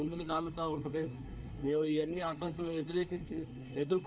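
A man speaking Telugu, with a steady low hum beneath the voice.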